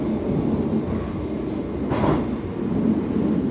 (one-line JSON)
{"title": "Wels Messe, Wels, Österreich - Almtalbahn", "date": "2021-08-03 13:28:00", "description": "Train ride Almtalbahn from station traun to station wels messe", "latitude": "48.15", "longitude": "14.02", "altitude": "314", "timezone": "Europe/Vienna"}